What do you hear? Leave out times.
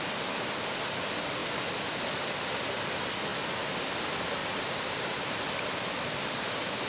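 Jukankoski (Belye Mosty) waterfall: a steady, loud rush of water falling over the rock cascade.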